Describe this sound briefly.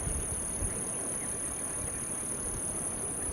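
Steady high-pitched drone of summer insects.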